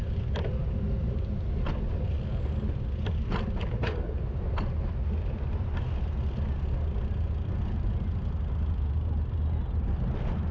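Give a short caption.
Wind buffeting the camera microphone on a moving bicycle, a steady low rumble, with city traffic going by and scattered sharp clicks.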